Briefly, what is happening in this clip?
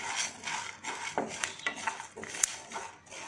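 A spatula stirring dry seeds and dals in a metal pan, scraping and rattling with many small clicks as the whole spices are dry-roasted.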